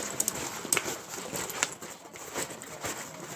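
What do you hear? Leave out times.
A fabric daypack being handled and opened: rustling cloth and scattered small clicks and knocks at irregular intervals.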